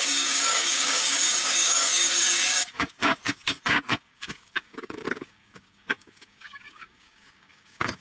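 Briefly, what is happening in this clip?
Benchtop band saw running steadily while small wooden pieces are fed through the blade.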